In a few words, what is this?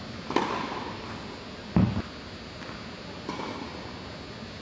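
tennis racket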